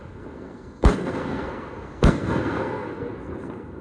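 Two sharp bangs about a second apart, each followed by a long echoing die-away: Funke Kometenschauer (comet shower) firework rockets bursting in the air.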